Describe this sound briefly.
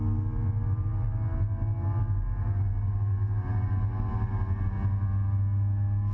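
Race car engine under load, heard from inside the open-top, stripped cockpit with heavy wind and road rumble. Its pitch rises and falls through gear changes and corners.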